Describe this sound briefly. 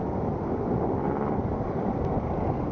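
Motorcycle engine and road noise picked up by a camera mounted on the bike while riding through city traffic.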